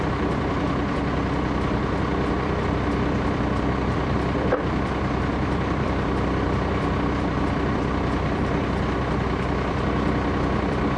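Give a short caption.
Fire apparatus engine idling steadily, heard from inside the cab.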